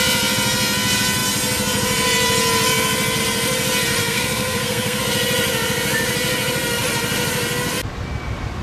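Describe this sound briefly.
E88S mini quadcopter's brushless motors and propellers giving a steady high whine that wavers slightly in pitch as it hovers.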